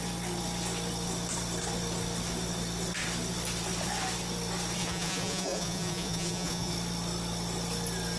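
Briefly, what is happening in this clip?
Steady low hum and hiss of room and recording noise, with a few faint short clicks.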